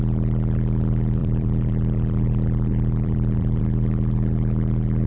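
A 40 Hz test tone, a 'burp', played at full power through car subwoofers driven by two strapped SoundQubed SQ-4500 amplifiers at about their clipping point: a loud, steady bass drone with a stack of higher overtones.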